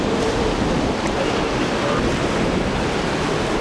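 Steady wind noise on the microphone over rushing surf and spray, with a fast-running boat's twin outboard engines faintly underneath.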